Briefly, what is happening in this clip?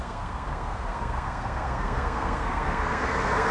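A car driving past on a road.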